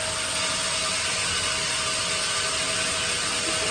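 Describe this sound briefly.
Bandsaw mill running and sawing a teak log on its carriage: a steady rushing noise of the blade through the wood.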